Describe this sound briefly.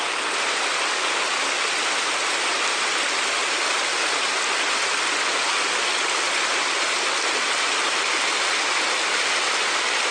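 Shallow stream running over stones: a steady rush of flowing water.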